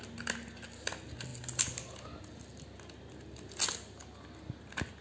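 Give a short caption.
Small cardboard lipstick carton being handled and opened by hand: scattered light clicks and scrapes of paperboard.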